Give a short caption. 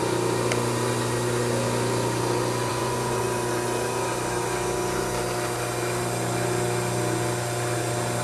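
Restored Rockwell Delta pedestal grinder running, its single-phase motor giving a steady hum and whine.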